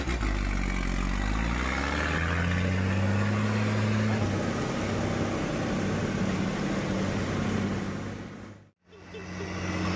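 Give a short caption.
A truck's reversing beeper sounding a steady run of beeps, with two short air-brake hisses.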